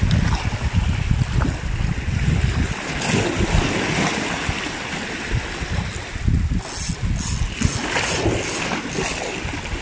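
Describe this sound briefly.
Sea waves washing and foaming over the rocks of a breakwater, in surges.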